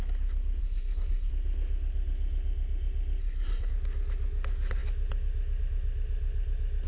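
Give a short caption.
2016 Subaru WRX STI's turbocharged 2.5-litre flat-four idling with a steady low rumble.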